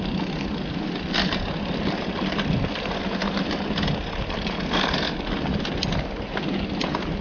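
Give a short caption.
Mountain bike ridden over a dirt trail: continuous tyre and wind noise, with frequent rattles and clicks from the bike over bumps and a steady low hum underneath.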